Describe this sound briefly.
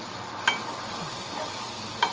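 Sugary rib glaze sizzling and bubbling in a nonstick pan as it reduces to thicken, stirred with a wooden spoon.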